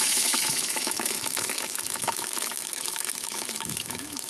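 Whole green chillies frying in hot oil with bay leaves and spices: a loud sizzle that slowly eases off, with many sharp pops and crackles.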